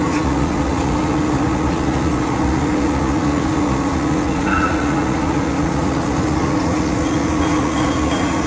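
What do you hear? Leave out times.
Smith H200 centerless grinder running and grinding a long steel bar under coolant.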